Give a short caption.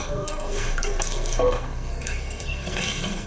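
A kitchen utensil and oil brush working against a frying pan.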